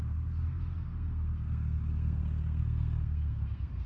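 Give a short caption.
International Harvester tractor engine running at a steady speed while pulling a hay tedder through a meadow, a low even hum.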